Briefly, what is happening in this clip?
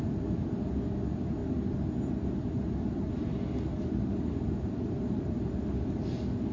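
Steady low rumble of a Waratah electric suburban train heard from inside the carriage as it runs along the line.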